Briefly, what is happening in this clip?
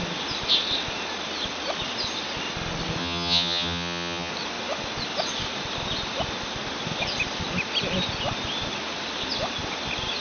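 Ducklings peeping: many short, high cheeps in quick irregular succession, over a steady hiss.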